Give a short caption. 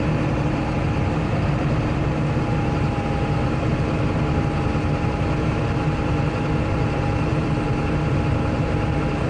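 John Deere 8100 tractor's six-cylinder diesel running steadily under load, heard from inside the cab, as it pulls a John Deere 466 round baler along a windrow.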